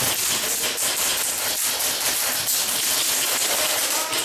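Airsoft fire: a loud, steady rattle of very rapid shots and BBs striking, over a hiss.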